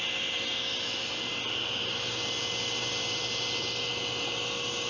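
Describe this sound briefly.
Table saw running steadily through a short crosscut session.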